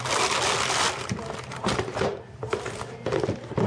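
Wrapping crinkling for about a second as a homemade turtle candy is pulled out of its container, followed by a few light knocks and clicks.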